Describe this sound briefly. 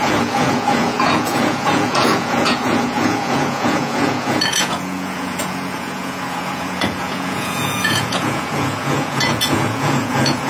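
Workshop machinery running with a steady rhythmic pulse, broken by sharp metal clinks and knocks as a stack of steel sprockets on a mandrel is handled and its nut is worked.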